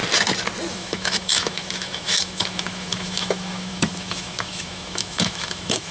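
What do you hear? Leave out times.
Black electrical tape being wrapped around the seam of a cut plastic soda bottle.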